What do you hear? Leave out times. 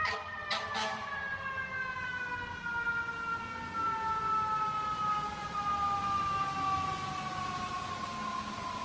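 Fire engine's mechanical siren winding down slowly from a high wail.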